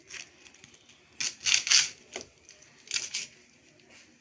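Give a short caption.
Red onions peeled by hand: dry onion skins crackling and tearing in irregular short rustles, some louder than others.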